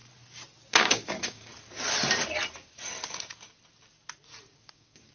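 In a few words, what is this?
electric screwdriver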